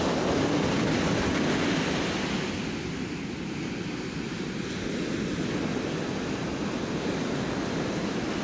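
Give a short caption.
Sea waves breaking and washing up a sandy beach, a steady rush of surf that swells and fades as each wave comes in.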